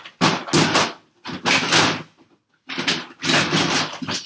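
A string of short knocks, clatters and sliding scrapes from hard objects being handled, with a longer stretch of scraping and rattling near the end.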